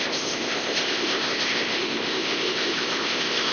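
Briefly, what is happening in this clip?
Freight cars of a Florida East Coast Railway train rolling past, steel wheels running over the rails.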